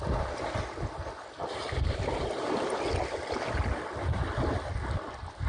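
Water sloshing and splashing as elephants wallow and swim in a waterhole, with wind rumbling on the microphone in irregular gusts.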